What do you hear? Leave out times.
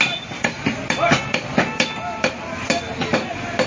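Butcher's knife chopping beef on a wooden chopping block.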